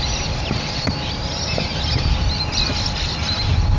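Birds chirping over a low rumble of wind on the microphone, with one sharp knock about a second in.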